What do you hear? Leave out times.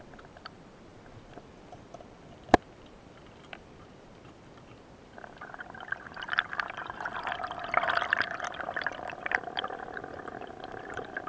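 Underwater handling noise as a diver's gloved hand grips a speared sea bream against the rock and the gear shifts.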